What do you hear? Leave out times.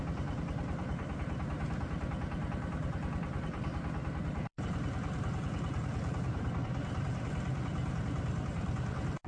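A motor engine running steadily and loudly, in several stretches joined by abrupt cuts.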